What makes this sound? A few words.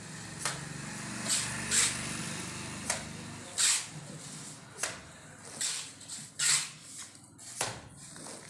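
plastering trowel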